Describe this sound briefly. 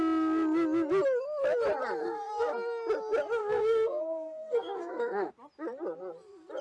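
A pack of wolves howling together: several long howls overlap at different pitches, some sliding slowly down.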